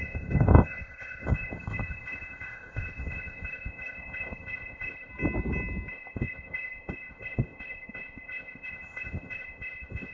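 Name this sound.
train horn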